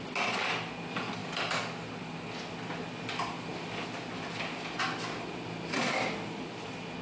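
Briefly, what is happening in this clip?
Kitchen clatter of utensils and containers being handled: a few sharp knocks and clicks.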